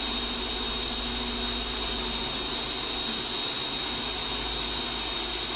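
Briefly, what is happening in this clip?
Electric drill running steadily under load as it bores a large hole through a wooden 2x4.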